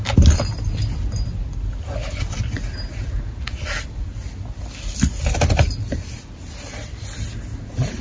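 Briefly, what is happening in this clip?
A cat biting and pawing at a corrugated cardboard scratcher tube on carpet: faint, scattered crunches, scrapes and clicks of cardboard, with a few sharper clicks now and then.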